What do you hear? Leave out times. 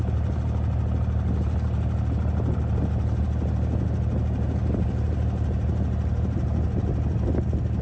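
Boat engine running at a steady pace, a low, even drone heard from on board a creek water taxi.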